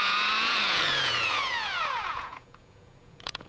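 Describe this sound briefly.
Corded electric drill running with its bit cutting a round hole in a coconut shell, the motor's whine wavering in pitch.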